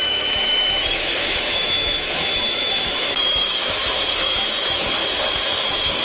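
Electric hand mixer running steadily, its beaters whisking a cake batter of butter, sugar and eggs in a plastic bowl. It has a high motor whine that steps up slightly in pitch twice.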